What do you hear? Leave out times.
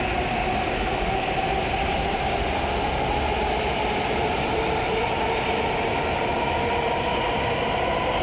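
Hokuriku Shinkansen bullet train pulling out of the station.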